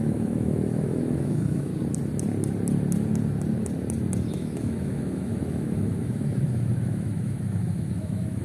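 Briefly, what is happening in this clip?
Steady low outdoor rumble of background noise, unevenly rising and falling.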